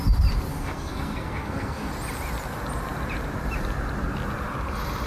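Birds calling in short chirps over a steady low rumble of wind on the microphone, with a brief bump just after the start.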